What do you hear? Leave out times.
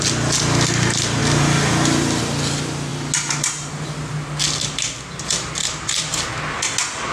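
Scattered metal clinks and taps as hand tools and small engine parts are handled against a metal parts bowl and the bare engine block of a dismantled Honda GX160, with a steady low hum underneath.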